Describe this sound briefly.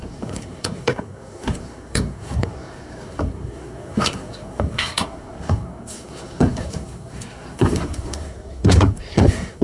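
Irregular thuds and knocks of someone climbing aboard a small boat sitting on its trailer and stepping about on its deck.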